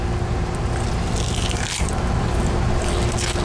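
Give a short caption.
Dexter fillet knife cutting an Atlantic bonito fillet away from the backbone: a few short scraping, squishing strokes of the blade through flesh and against bone, over a steady low rumble and hum.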